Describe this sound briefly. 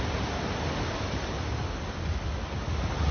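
Steady rush of water tumbling over rocks in a boulder-strewn river cascade.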